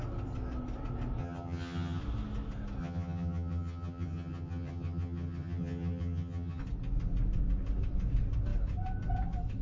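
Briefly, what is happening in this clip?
Tram running on its rails, heard from the driver's cab: a motor whine falls in pitch as it slows.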